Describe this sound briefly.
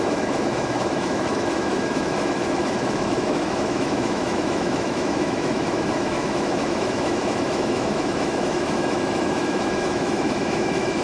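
UH-60 Black Hawk helicopter heard from inside the cockpit in low, steady flight: a dense, even din of rotors and twin turboshaft engines with steady whines running through it.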